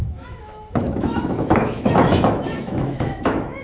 lindlar, bergisches freilichtmuseum, skittle alley
an old handmade skittle alley in a historical farm yard building.
soundmap nrw - social ambiences and topographic field recordings